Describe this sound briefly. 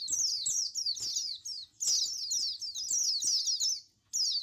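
A large flock of caged white-eyes (pleci) chirping and twittering together in a dense, high-pitched chorus.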